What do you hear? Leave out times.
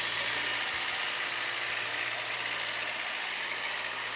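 Mini tractor's engine running steadily as it drives slowly.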